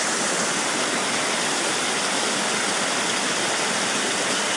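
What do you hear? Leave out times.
Steady, unbroken rush of flowing stream water.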